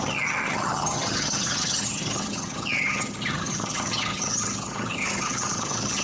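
Birds chirping: short high calls that drop in pitch, a few seconds apart, over a steady low hum.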